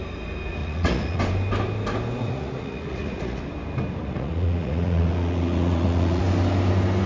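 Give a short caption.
Melbourne C-class (Alstom Citadis) tram running along street track: a few clicks of wheels over track joints.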